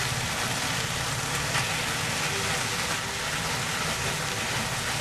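Pork and green pepper stir-fry sizzling steadily in a wok as it is stirred, over a low steady hum.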